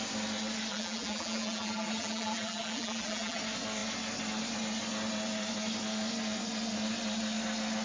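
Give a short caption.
Spray polyurethane foam insulation rig running: a steady hiss with a constant low hum.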